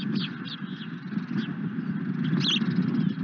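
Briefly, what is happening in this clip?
Osprey calling.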